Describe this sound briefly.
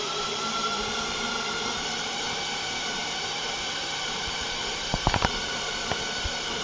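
Steady machine hum with faint whining tones as a motorised X-ray imaging arm in an ion beam therapy treatment room swings away overhead.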